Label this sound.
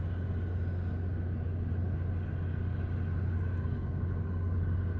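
engine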